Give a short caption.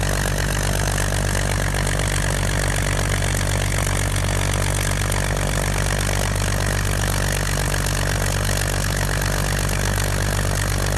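Spitfire FR XIV's Rolls-Royce Griffon V12 engine idling steadily on the ground, its pitch holding even.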